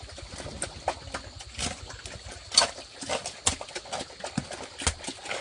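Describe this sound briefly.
A hoe chopping and scraping into wet clay soil: irregular knocks and soft wet slaps, a few much louder than the rest, under a faint steady high-pitched hum.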